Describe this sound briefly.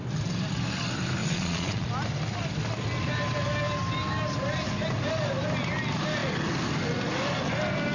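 A pack of old street cars racing together on a dirt oval, their engines running hard in a steady continuous drone. Indistinct people's voices from the stands sit over the engine noise.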